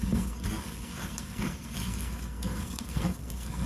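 A wooden spoon stirring and scraping chopped onions and chili powder in an enamelled cast-iron pot: a run of soft, irregular scrapes and taps, the sharpest about a third of a second in, over a steady low hum.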